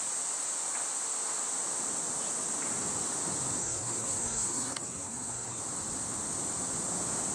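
Cicadas droning steadily in a high, even hiss, over a low outdoor rush of wind and street noise.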